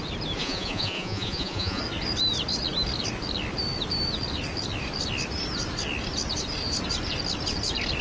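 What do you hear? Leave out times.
Songbirds singing all around a wetland: a continuous jumble of high chirps, warbled phrases and quick trills, over a steady low background hiss.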